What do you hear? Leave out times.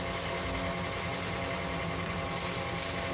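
Besan-battered bread pakoras deep-frying in hot oil in a kadhai.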